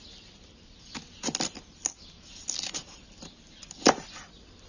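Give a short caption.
Kitchen knife cutting up a raw chicken on a wooden cutting board.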